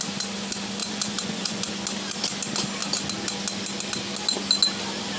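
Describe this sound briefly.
Small hammer tapping metal on a truck clutch plate, a string of quick, uneven clinking taps that ring briefly, over a steady low hum.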